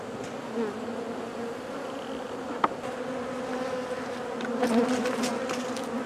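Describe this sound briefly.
A swarm of agitated honey bees buzzing around an opened top bar hive: a steady, even hum.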